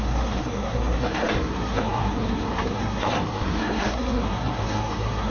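Hydraulic excavator's diesel engine running steadily while it digs, with a few sharp clanks, about three, from the working bucket and arm.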